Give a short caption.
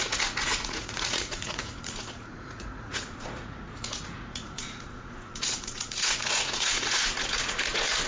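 Foil trading-card packs (2020 Panini Donruss Optic baseball) being torn open and crinkled by hand, in several bursts of crinkling with quieter handling between.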